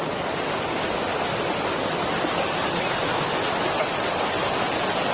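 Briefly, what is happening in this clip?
Loud, steady rushing of a rocky stream's cascades pouring between boulders below a waterfall.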